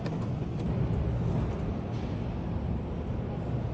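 Steady low rumble of background noise in a large indoor exhibition hall, with a few faint clicks.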